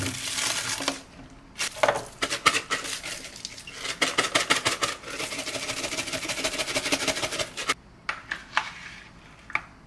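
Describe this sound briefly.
Plastic bag crinkling and rustling as it is worked around a glass jar of salad, in long dense stretches of fast crackling.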